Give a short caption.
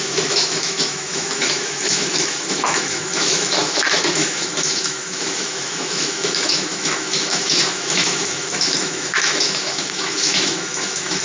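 Steel balls rolling along a plastic Fischertechnik flexible track, a continuous rattling rush.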